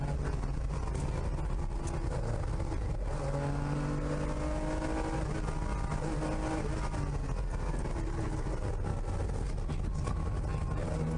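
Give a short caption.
Porsche 911 RS flat-six engine at racing speed, heard from inside the cabin. It revs up hard again and again.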